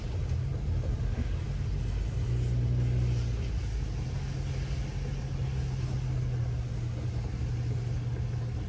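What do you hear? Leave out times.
Steady low rumble of a car driving on a wet road, heard from inside the cabin: engine hum and tyre noise on wet pavement.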